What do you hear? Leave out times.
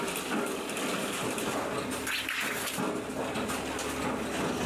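Sheet-steel workshop machinery: a shear cutting steel sheet with a steady running noise.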